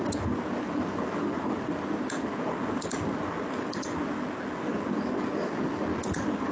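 Computer mouse clicking, about eight sharp clicks, several as quick double clicks, over a steady low background noise.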